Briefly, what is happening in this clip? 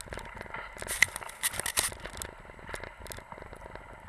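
Hok skis scraping and crunching through deep fresh snow behind a pulling dog team.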